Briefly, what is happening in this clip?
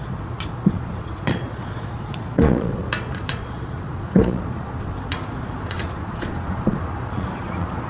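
Scattered metallic clinks and knocks of lug nuts and a socket being handled and fitted onto wheel-spacer studs at the hub.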